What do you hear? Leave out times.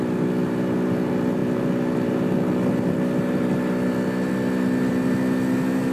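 Single-cylinder two-stroke engine of an MZ ETZ 250 motorcycle heard onboard while riding, with wind noise on the microphone.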